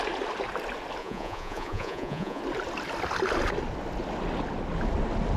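Sea waves washing against shoreline rocks, with wind buffeting the microphone and growing stronger over the last couple of seconds.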